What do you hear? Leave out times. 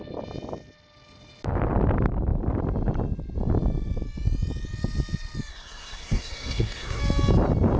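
Electric motor and propeller of an RC Powers F18 V2 foam model jet flying in passes, its whine gliding up and down in pitch with throttle and distance.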